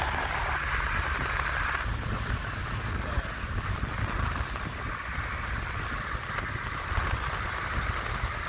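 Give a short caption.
A car driving along a road, heard from inside.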